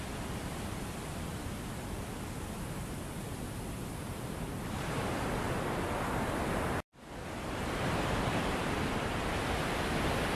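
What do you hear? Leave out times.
Ocean surf washing onto a sandy beach.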